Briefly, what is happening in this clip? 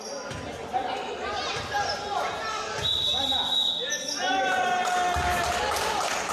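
Basketball dribbled on a hardwood gym floor during a game, the bounces echoing in a large gym.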